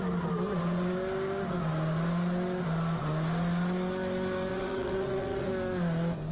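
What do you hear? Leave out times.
Drift car's engine heard from inside the cabin, revving up and down over and over as the throttle is worked through the drifts, with tyre squeal underneath.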